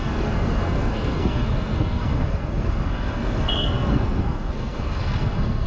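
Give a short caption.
Car on the move, a steady rumble of engine, tyres and wind, with vehicle horns tooting briefly several times.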